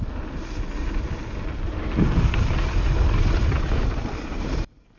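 Wind buffeting the microphone of a mountain biker's action camera, over the rumble of knobby mountain bike tyres rolling fast on a dirt flow trail. It cuts off suddenly near the end.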